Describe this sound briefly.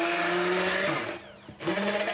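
Immersion hand blender running in a plastic beaker, puréeing a wet green chutney of coriander, tomato and chilies.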